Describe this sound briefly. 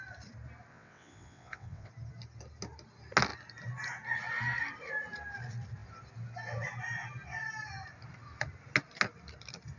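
Chickens clucking and a rooster crowing, with a few sharp clicks scattered through.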